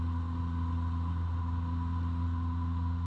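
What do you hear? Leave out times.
Light single-engine airplane's piston engine and propeller running steadily in flight, first as a loud, even low drone.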